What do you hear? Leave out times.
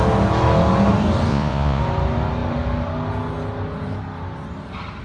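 A Ford SVT Lightning's supercharged V8 and a Mustang's engine idling at the drag-strip start line.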